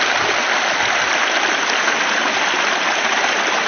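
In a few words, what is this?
stream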